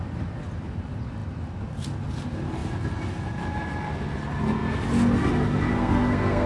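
Road traffic passing: a steady low rumble, with a vehicle engine growing louder about four seconds in. A couple of short sharp clicks sound over it.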